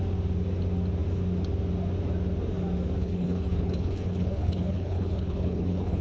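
An engine running steadily, a loud low hum with a slow throb, and a few faint clicks of metal parts being handled.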